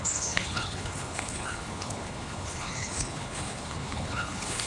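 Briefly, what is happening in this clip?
Birds calling and chirping outdoors, short high calls scattered all through, over a steady low background hum.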